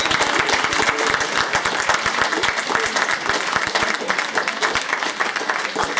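Audience applauding: many hands clapping in a dense, steady patter that eases a little toward the end.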